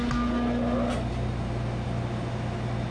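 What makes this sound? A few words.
oven door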